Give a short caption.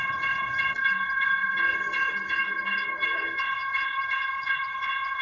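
Railroad crossing bells ringing steadily at a level crossing, with flashing signals and gates down.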